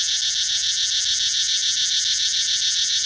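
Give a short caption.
Cicada singing.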